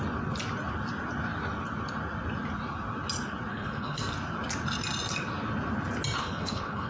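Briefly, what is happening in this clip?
Metal fork and spoon clinking and scraping on a ceramic plate while eating, in sharp irregular clicks, a few of them ringing briefly. A steady low hum runs underneath.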